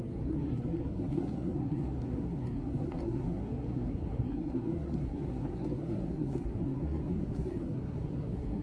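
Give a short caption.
Steady low rumble inside a jet airliner's cabin while it taxis: engines at low power and cabin air, unchanging throughout.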